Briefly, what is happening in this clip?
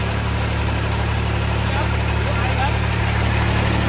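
Mitsubishi four-cylinder engine of an old Japanese air-blast orchard sprayer starting.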